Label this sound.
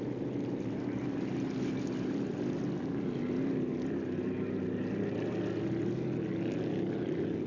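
hydroplane engine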